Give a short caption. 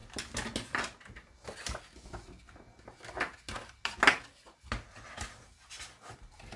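Plastic knocks and clicks of a paper-crafting scoring board being set down on a work mat and its clear top handled: a string of irregular taps and clatters.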